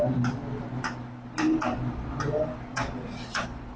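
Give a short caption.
Chalk tapping and scraping on a blackboard as a line of handwriting is written.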